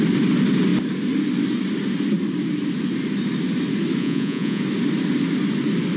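Indistinct voices that cut off about half a second in, then a steady low rumble of room noise.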